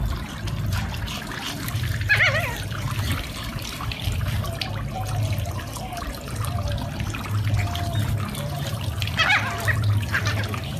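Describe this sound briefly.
Small Brussels Griffon dogs play-fighting, giving a few short high yips over a steady low background hum.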